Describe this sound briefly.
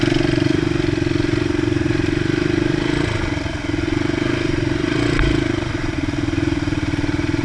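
Enduro motorcycle engine running while riding.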